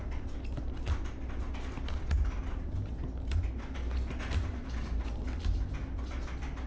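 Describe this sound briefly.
Fortune-telling cards being handled and laid down on a tablecloth: a run of light, irregular clicks and taps.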